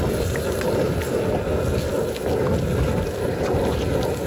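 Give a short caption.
Steady roar of an outdoor gas wok burner under a wok of simmering seafood and vegetables, with scattered light metal clinks of a spatula and tongs against the wok.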